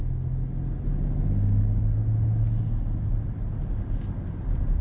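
Inside the cabin of a BMW X5 xDrive30d on the move: the low drone of its 3.0-litre straight-six diesel under road and tyre noise.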